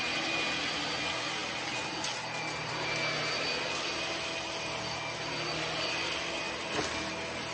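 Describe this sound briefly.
Shark upright vacuum cleaner running steadily as its floor head is pushed back and forth over carpet. It has a constant high whine over the airflow noise, with a few faint ticks scattered through.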